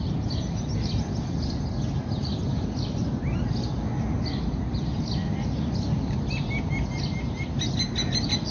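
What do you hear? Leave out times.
Small birds chirping over and over.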